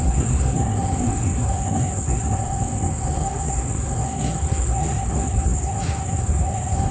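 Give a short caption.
Distant diesel-electric locomotive of an approaching freight train: a steady low rumble, with a single steady high-pitched tone running under it and a few faint clicks.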